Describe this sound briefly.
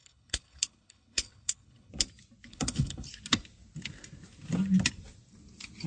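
Hand cutters cutting through a 3/4-inch rubber coolant hose.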